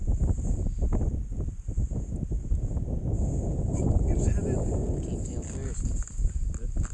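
Wind rumbling on the microphone, uneven in strength, with scattered small knocks and scuffs.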